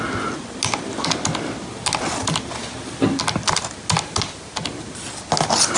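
Casio fx-82ES scientific calculator's keys being pressed one after another: faint, irregular plastic clicks as an arithmetic expression is typed in.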